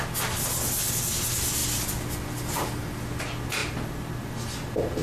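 Dry-erase marker rubbing across a whiteboard as numbers are written: one longer hissing stroke lasting over a second early on, then a few short strokes.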